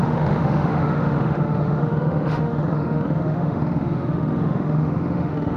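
An engine idling steadily, a constant low hum, with a light click near the end.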